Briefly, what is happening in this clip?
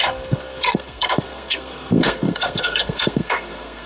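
Steel spanner working the nuts on a threaded rod as they are nipped up against a steel frame.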